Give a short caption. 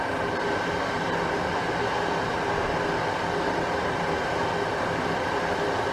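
Metal lathe running steadily with a constant whine, spinning a drilled, vented Porsche brake rotor.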